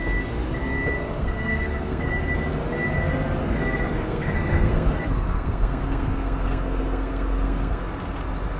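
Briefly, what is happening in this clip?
John Deere loader's diesel engine running and revving up and down as the loader works its bucket.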